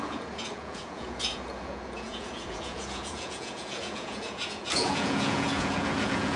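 Motorised dough-roller machine with steel rollers, giving a steady low hum with a few light knocks as dough is handled on its bed. About four and a half seconds in it suddenly gets louder as the rollers start turning.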